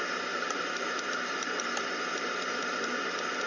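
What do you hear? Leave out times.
Kitchen scissors snipping cooked squid into small pieces on a plate.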